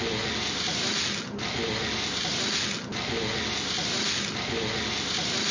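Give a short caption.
Model train running along the diorama track.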